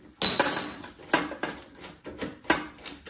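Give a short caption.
Ratchet wrench clicking as the spark plug is backed out of a Troy-Bilt snowblower engine.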